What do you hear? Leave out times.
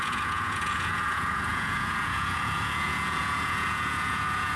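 Engine of a tracked rice-transport carrier loaded with rice sacks, running steadily as the machine drives along.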